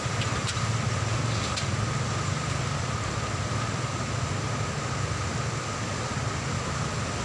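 Floodwater rushing steadily over a broken road edge in a wide cascade, with a truck's engine running low as it drives slowly through the flood.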